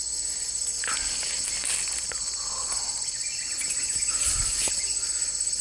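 Steady high-pitched chorus of insects, with a few soft rustles and clicks of movement in dry undergrowth and a low thump near the middle.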